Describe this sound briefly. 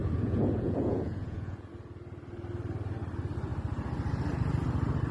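Motorcycle engine running while riding along a road, with wind rushing over the microphone.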